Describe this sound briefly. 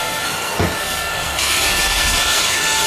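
Cordless Dreame stick vacuum running: a steady motor whine with a rushing suction hiss.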